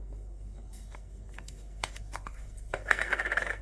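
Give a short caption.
Small clicks, taps and light knocks of vaporizer parts and a plastic herb container being handled on a tabletop.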